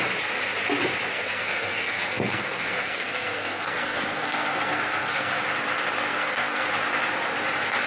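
Potato chunks and onions frying in hot oil in a kadai, a steady sizzle, with a single knock about two and a half seconds in.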